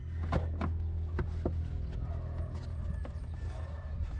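Plastic engine-bay fuse box cover being handled and fitted back into place: a scattered series of sharp clicks and knocks over a steady low hum.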